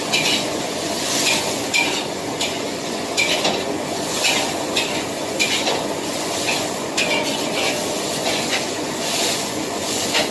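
Spatula scraping and clinking against a wok while stir-frying vegetables, with irregular sharp strikes over a steady sizzle of frying.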